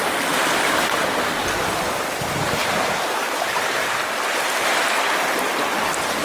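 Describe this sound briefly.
Small sea waves washing onto a sandy beach.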